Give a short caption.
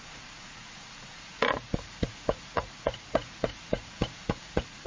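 A large knife chopping fresh leafy herbs on a carved wooden board.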